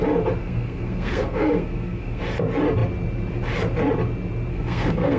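Cleaver slicing through long purple eggplants on a cutting board, about one cut a second, each a short rasping stroke of the blade through the flesh ending in a knock on the board.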